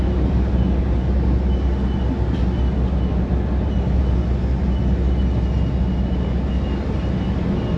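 Steady low engine drone heard from inside a truck cab on a moving car ferry, with a faint high tone that comes and goes.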